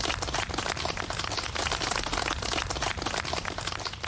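A small group of people applauding, steady irregular hand claps.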